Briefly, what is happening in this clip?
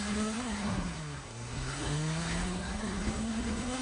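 TBS Discovery Pro quadcopter's brushless motors, close to the onboard camera.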